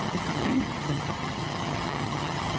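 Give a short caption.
Steady hiss and low hum of an old film soundtrack.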